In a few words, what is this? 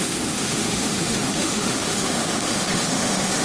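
frying pan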